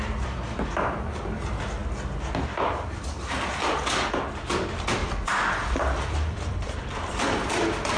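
Large knife cutting across a tray of unbaked layered baklava pastry into squares: a series of irregular sharp taps and scrapes as the blade goes through the dough and strikes the metal tray, the loudest about five seconds in. A steady low hum runs underneath.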